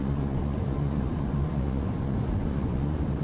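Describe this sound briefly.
Steady low cabin rumble of an Airbus A380 on final approach: the noise of its four engines and rushing air, heard from inside the passenger cabin, with a few faint clicks.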